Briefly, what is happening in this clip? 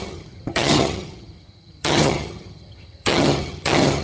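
Handgun fired again and again as the shooter works through a practical shooting stage: about twenty sharp shots, many in quick pairs with short pauses between, each with a brief decaying echo.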